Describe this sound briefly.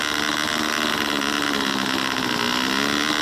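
DC Spitfire model aircraft diesel engine running steadily on the plane.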